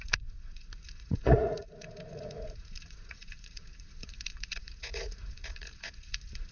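Underwater reef soundscape: a dense, steady crackle of scattered clicks, typical of snapping shrimp on a coral reef. About a second in comes one loud burst that carries a low hum for about a second.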